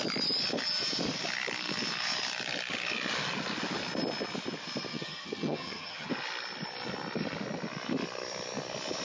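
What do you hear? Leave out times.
Electric Mikado Logo XXtreme 800 RC helicopter spooling up.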